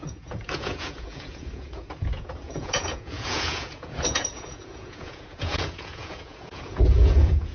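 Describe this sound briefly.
A person clambering in through a window into a wooden room.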